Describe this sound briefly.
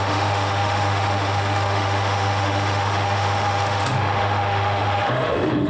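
Harrison L5 metal lathe running under power feed on a skim cut along a steel bar's outside diameter: a steady motor and gear whine over a low hum.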